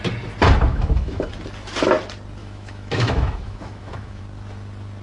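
A handful of short knocks and clatters at uneven intervals, the loudest about a second and a half and about two seconds in, over a low steady hum.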